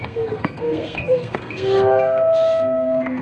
Hosingen, Luxemburg - Hosingen, nature park house, summer fair, water orchestra
Auf dem Sommer-Familienfest des Naturpark Hauses. Die Klänge des Wasserorchesters.
At the summer family fair of the nature park house. The sounds of the water orchestra.
Hosingen, Luxembourg, 5 August 2012, 14:30